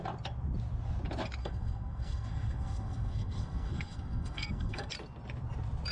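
Scattered metal clicks and clinks of a wrench working on gas meter piping, over a steady low outdoor rumble.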